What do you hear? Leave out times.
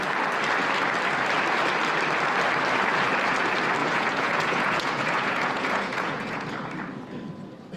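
A large audience applauding steadily.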